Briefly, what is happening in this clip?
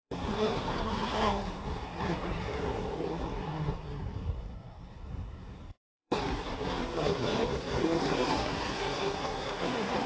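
Fast road vehicles' engines revving hard through a corner as they pass one after another, the pitch climbing and falling with the throttle and gear changes. The sound is cut into six short clips, each ending in an abrupt drop to silence.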